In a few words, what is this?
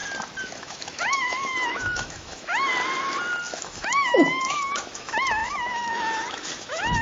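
puppy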